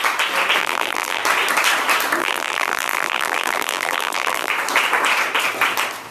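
Audience applauding, many hands clapping steadily for about seven seconds, then stopping fairly suddenly near the end.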